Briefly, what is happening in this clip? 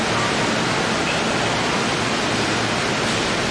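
JR EV-E301 ACCUM battery-electric train pulling away.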